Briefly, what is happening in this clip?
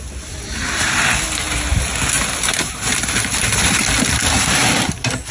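Wet concrete sliding and scraping out of a tipped steel wheelbarrow onto plastic sheeting, with the plastic crinkling.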